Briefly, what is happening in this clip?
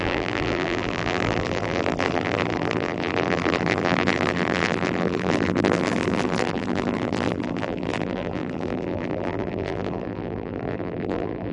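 Jet noise from T-50B trainer jets flying overhead in formation: a loud, wide rushing sound with a sweeping tone as they pass.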